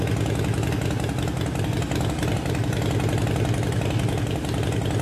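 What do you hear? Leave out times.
Harley-Davidson Sportster Roadster's air-cooled V-twin idling steadily through Vance and Hines shorty pipes with baffles.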